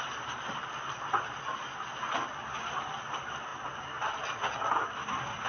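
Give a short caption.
A busy grocery store's steady din, with scattered small clatters of goods being handled at the checkout counter.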